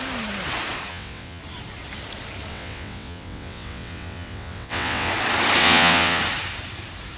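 Small waves washing up on a sandy beach in a steady hiss of surf, with one louder wave that comes in abruptly just past halfway, swells and fades over about two seconds.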